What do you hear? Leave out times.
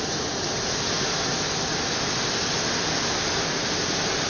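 Steady workshop hiss with a faint low hum, at an even level throughout, with no distinct knocks or clanks.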